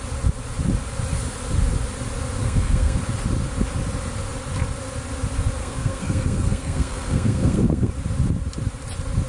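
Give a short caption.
A mass of honeybees from a wild colony buzzing in the air as the colony is tipped out of a bucket onto a sheet in front of a hive.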